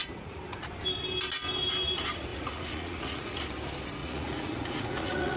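Metal spatula scraping and clinking on a large flat iron tawa as chopped onion, tomato and green chilli fry in oil, with sharp knocks scattered through a steady background hiss.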